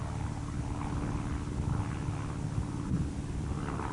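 Steady low rumble with a constant hum, and a single low thump about three seconds in.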